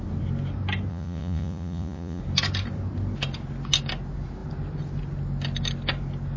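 Scattered light metallic clicks and taps of a 12 mm open-ended spanner on a motorcycle's rear-wheel chain adjuster screws as they are turned to push the wheel back and tighten the chain. A low steady hum runs underneath.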